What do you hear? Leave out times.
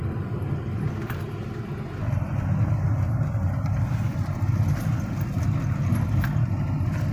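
Inside the cabin of a Hyundai Grand i10 Nios on the move.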